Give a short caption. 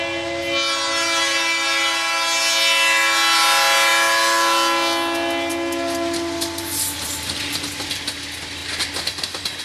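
A Providence & Worcester GE diesel freight locomotive's air horn sounds for a grade crossing in long chord blasts.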